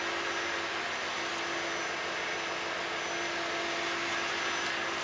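A steady fan-like whir with a constant hum-tone under it, like a motor or blower running at an even speed.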